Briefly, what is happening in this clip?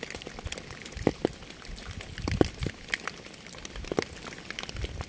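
Rain falling, with many separate drops striking close by over a steady hiss.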